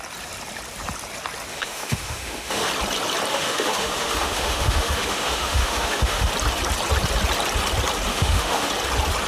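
Small mountain stream trickling and gurgling over flat rock slabs, coming in fully about two and a half seconds in, with irregular low rumbles underneath.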